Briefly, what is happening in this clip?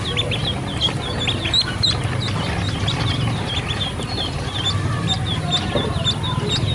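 A group of ducklings peeping nonstop, many short high chirps overlapping one another.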